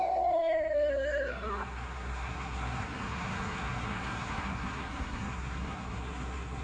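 Fire engine siren winding down in a long falling wail that drops away steeply and stops about one and a half seconds in. After it comes the truck's steady low engine rumble as it passes close by.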